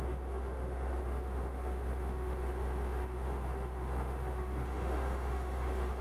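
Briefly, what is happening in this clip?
Cummins HR-6-IP six-cylinder diesel engine of an American 7450 lattice boom crane running steadily as the crane works.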